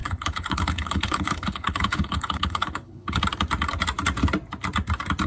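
Fast typing on a computer keyboard: a steady stream of key clicks with a short pause about three seconds in.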